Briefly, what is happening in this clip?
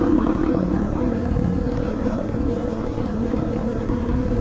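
Suzuki DRZ400SM's single-cylinder four-stroke engine, heard from on the bike.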